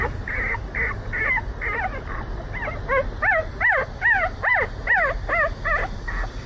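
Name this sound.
puppy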